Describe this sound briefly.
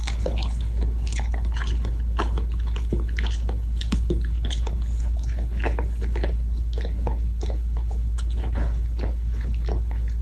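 Basset hound chewing and tearing an empty cardboard paper towel tube: irregular crunching and crackling of cardboard between his teeth.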